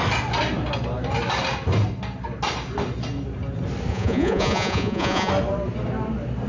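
Knife and fork clinking and scraping on a plate as food is cut, in a run of short, irregular clicks.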